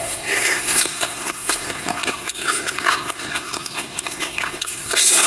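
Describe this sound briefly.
Close-up chewing of raw cucumber: irregular crunches and wet mouth clicks.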